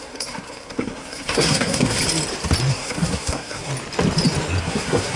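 Team of heavyweight Belgian draft horses pulling a loaded stone boat: hooves striking and digging into the dirt track with harness chains jangling, getting louder about one and a half seconds in.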